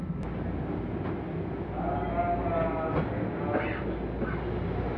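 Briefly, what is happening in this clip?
Commuter rail car rumbling along at a station.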